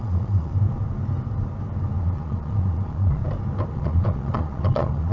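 Low, steady running hum of a car moving slowly, heard from inside the cabin. In the last two seconds or so there are several short, irregular clicks.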